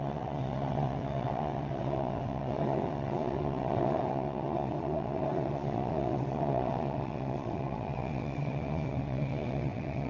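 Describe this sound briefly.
Steady running noise of a BTS Skytrain heard from inside the car between stations: wheels and motors rumbling.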